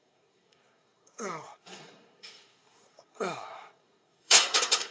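A man's short, falling exhaled grunts of effort, one with each overhead barbell press, about two seconds apart. About four and a half seconds in, a loud metallic clank with a brief ring as the steel barbell is set back onto the rack's hooks.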